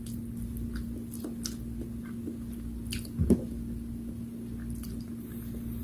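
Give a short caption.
Close-up mouth sounds of a person chewing and crunching fried food, with scattered sharp clicks and smacks.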